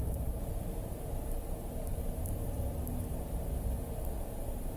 Voverynė, Lithuania, metallic bridge
strong wind. metallic bridge on a little lake. geophone on the bridge and electromagnetic antenna Priezor catching distant lightnings...